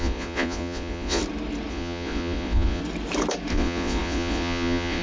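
Small metal parts and hand tools clinking and tapping on a workbench as they are handled: a handful of short, sharp clicks spread over a few seconds, with a faint steady hum underneath.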